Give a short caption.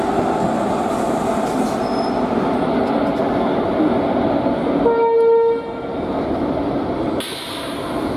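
Indian Railways WAG-7 electric locomotive running past at close range, a steady rumble of wheels on rail.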